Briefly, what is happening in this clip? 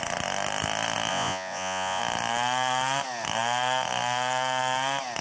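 Two-stroke chainsaw running at high revs while cutting wood.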